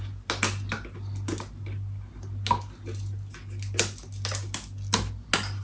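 Scattered light clicks and taps, about one or two a second, from kitchen utensils and containers being handled while dough ingredients are measured and added, over a low steady hum.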